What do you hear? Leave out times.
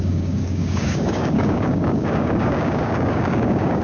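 A vehicle's engine drones steadily, heard from inside the cab while driving.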